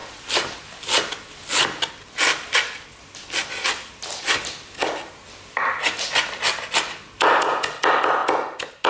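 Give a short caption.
Kitchen knife chopping bean sprouts on a wooden cutting board.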